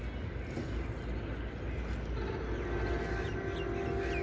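Outdoor riverside ambience: a steady low rumble with small birds chirping. About two seconds in, a steady droning tone joins.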